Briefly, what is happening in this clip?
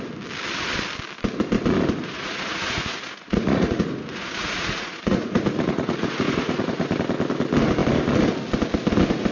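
Rubro Transbomber 144-shot, 25 mm compound firework cake firing.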